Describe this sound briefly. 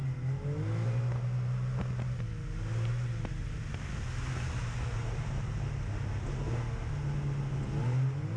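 Side-by-side (SSV) engine heard onboard, its pitch rising and falling over and over as the driver accelerates out of each corner and lifts into the next.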